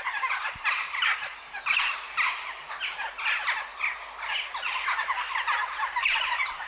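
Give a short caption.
Jackdaws calling: a busy, unbroken chatter of short, sharp calls that overlap one another.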